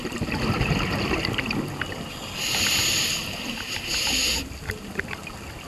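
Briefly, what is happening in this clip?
Scuba diver breathing through a regulator underwater.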